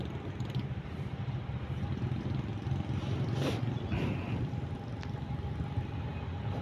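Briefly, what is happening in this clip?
Motorcycles idling in stopped city traffic, with a steady low rumble of engines and road noise around them.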